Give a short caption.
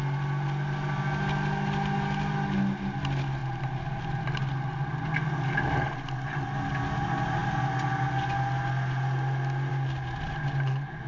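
Mazda MX-5 race car's four-cylinder engine running hard under racing load, heard from inside the caged cabin. Its note steps down and climbs again several times as the car drives through corners.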